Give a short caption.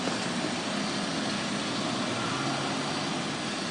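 Steady outdoor vehicle and traffic hum.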